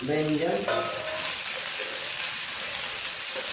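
Chopped eggplant tipped into a pan of hot oil, setting off a sizzle that jumps up about half a second in and then holds steady.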